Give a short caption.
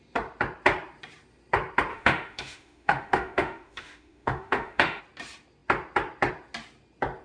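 Metal bench scraper chopping down through potato gnocchi dough onto a wooden butcher-block board, cutting the flour in. Quick runs of three to five sharp knocks with short pauses between them.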